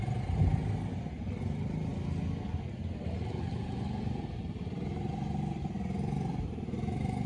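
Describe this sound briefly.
Small automatic motor scooter's engine running at low speed, its pitch rising and falling as the rider eases the throttle on and off through tight turns.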